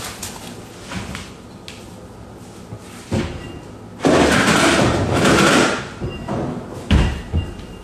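Kitchen cupboard door knocking and ceramic plates clattering while a large plate is taken out, with a longer spell of rattling near the middle and a sharp knock near the end.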